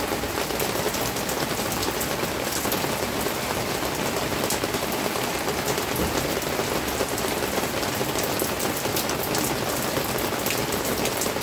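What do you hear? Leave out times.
Steady rain falling, with many separate drops tapping close by throughout.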